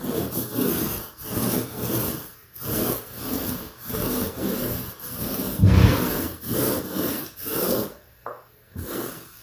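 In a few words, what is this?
paint roller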